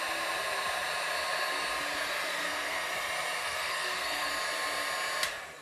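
Top Craft heat gun blowing hot air, a steady rush with a whine from its fan motor, shrinking heat-shrink tubing over soldered wire joints. About five and a half seconds in it is switched off with a click and the blower winds down.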